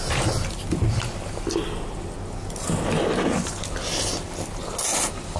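Two people eating spicy ramen noodles: soft chewing and small clicks of chopsticks against a bowl, then noodles slurped near the end.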